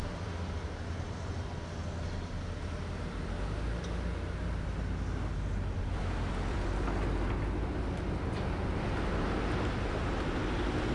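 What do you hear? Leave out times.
A car driving.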